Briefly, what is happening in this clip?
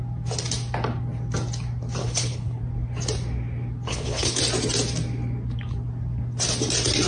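A small dog's claws clicking and scrabbling on a hardwood floor.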